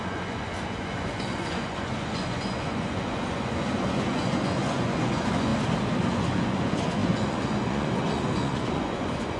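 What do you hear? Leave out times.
Freightliner Class 66 diesel locomotive passing.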